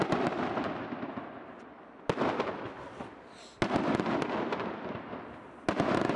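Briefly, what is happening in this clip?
Daytime fireworks display.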